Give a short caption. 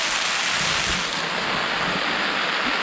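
Heavy rain falling on a tarpaulin shelter.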